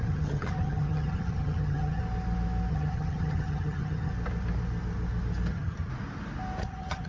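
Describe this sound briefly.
The 2005 GMC Yukon's 6.0-litre V8 idling steadily, heard from inside the cab.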